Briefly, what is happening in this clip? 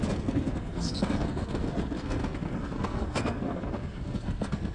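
Summer toboggan sled running fast down a stainless-steel trough: a steady, loud rumble with irregular knocks.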